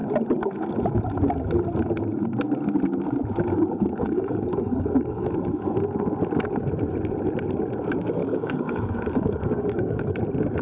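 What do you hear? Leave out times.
Muffled, steady rushing and gurgling of water heard underwater through a camera's housing, with scattered faint clicks.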